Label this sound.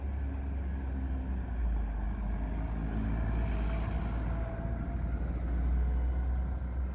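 bus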